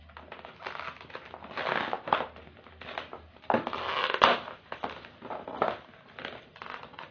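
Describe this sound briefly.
Thin sheets of dried hide glue being peeled and worked loose from plastic trays: irregular crinkling and crackling as the stiff glue film flexes and lifts off the plastic.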